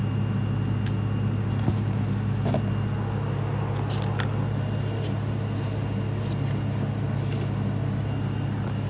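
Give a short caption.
A steady low hum with scattered light clicks and scrapes of a cardboard box and toy trains being handled.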